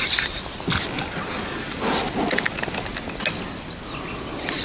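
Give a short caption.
Three sharp clicks over faint rustling.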